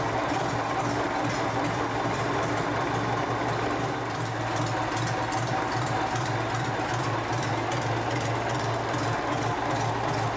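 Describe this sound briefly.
Restored 1910 Sterling marine engine running steadily at idle, its firing strokes beating in an even, regular rhythm.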